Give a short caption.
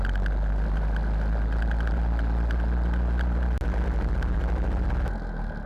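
Small motorcycle engines running while riding, under heavy wind rumble on the camera microphone. The sound changes abruptly a few times where the footage is cut.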